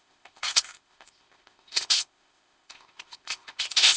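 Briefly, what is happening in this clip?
Metal tools and parts clinking and clattering as they are handled, a run of irregular sharp clanks with several louder knocks among them.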